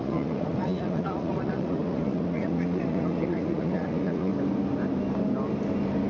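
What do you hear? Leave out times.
Excavator's diesel engine running steadily with an even drone as the machine travels along the road.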